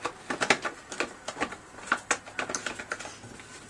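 Quick, irregular clicks and taps of a hand tool on the screws of a chainsaw's plastic top cover as it is screwed down.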